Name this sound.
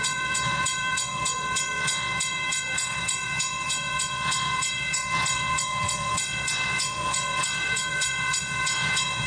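steam locomotive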